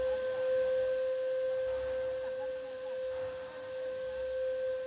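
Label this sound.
steam whistle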